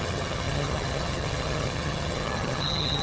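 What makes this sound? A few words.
background noise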